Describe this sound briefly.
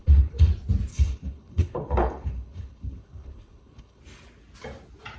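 Porcelain decor pieces being lifted off and set down on a wooden sideboard and table: scattered knocks and light clinks.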